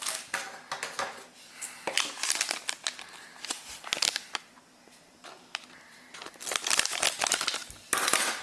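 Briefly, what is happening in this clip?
Foil anti-static bag and foam packing blocks crinkling and rustling in irregular bursts as they are handled and opened.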